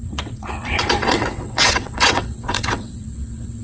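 A ratchet and socket clicking and tapping on the bolts of a Cub Cadet push mower's recoil starter housing as they are tightened: a handful of sharp, irregular clicks starting about a second in.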